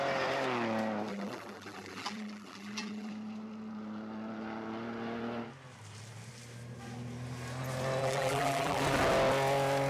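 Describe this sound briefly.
Rally cars on a gravel stage, one after another, their engines revving hard through the gears, pitch climbing and dropping at each shift as they pass.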